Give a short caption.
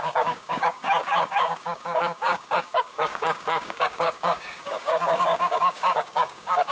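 A flock of white domestic geese honking and cackling without pause, many calls overlapping.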